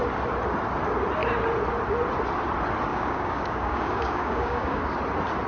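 Steady hum of road traffic from a nearby main road, with faint low cooing bird calls and a few brief high chirps about four seconds in.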